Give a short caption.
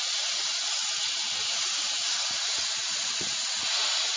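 Pressure-washer spray from a wand nozzle held close to vinyl siding: a loud, steady hiss of water jetting against the panels, blasting tar-like shotgun spore spots off the siding. The hiss shifts a little in level as the spray moves over the surface.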